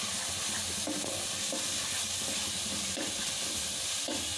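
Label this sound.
frying food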